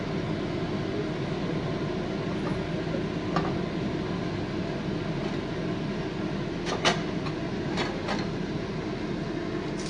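Steady hiss of a gas burner under a frying pan of heating oil, with a few light clicks and, near the end, a patter of small crackles as the oil starts to sizzle.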